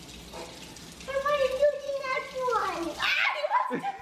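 Kitchen sink sprayer running water over a hand, joined about a second in by a child's long, high voice without words that falls in pitch near the end.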